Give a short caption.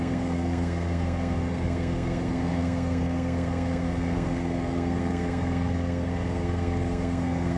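Piper PA-28 Warrior's four-cylinder Lycoming engine and propeller running steadily at cruise power in flight, heard from inside the cabin.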